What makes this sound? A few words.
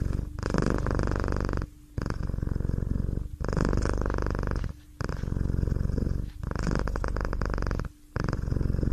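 cat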